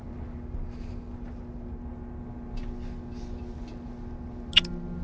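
A low steady hum of a few held tones under a faint rumble, with a few soft ticks and one sharper click near the end.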